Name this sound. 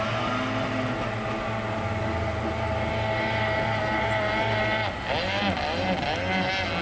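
engine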